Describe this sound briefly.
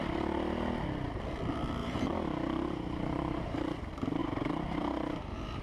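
Off-road dirt bike engine running with the throttle opening and closing as it climbs a forest trail, picked up close by the rider's own action camera.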